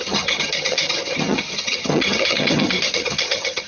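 A spoon clicking and scraping quickly against a mug as chocolate powder is spooned and stirred, with a few dull knocks in the middle.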